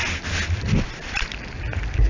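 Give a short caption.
Ocean surf washing over a low-mounted action camera.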